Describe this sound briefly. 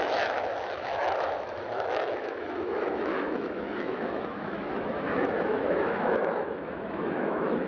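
Mitsubishi F-2B fighter's single F110 turbofan on a touch-and-go. A high whine falls slowly in pitch as the jet approaches.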